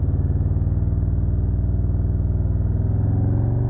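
2017 Harley-Davidson Road Glide Ultra's Milwaukee-Eight 107 V-twin engine running steadily with an even pulsing beat, its pitch creeping up slightly in the last second or so.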